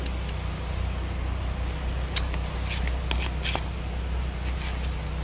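Outdoor ambience: a steady low rumble with a faint, pulsing high insect trill. A handful of light clicks and rustles come as small plums are handled, most of them between about one and a half and three and a half seconds in.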